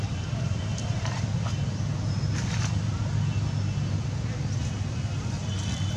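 Steady low rumble of wind buffeting the microphone, with a few brief crackles of dry leaves underfoot.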